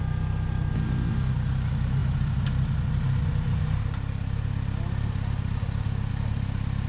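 Kawasaki Z900RS motorcycles' inline-four engines idling with a steady, low, even note.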